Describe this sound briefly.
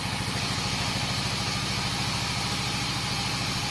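A 42-inch bandsaw mill running steadily while a teak log is sawn lengthwise on its carriage.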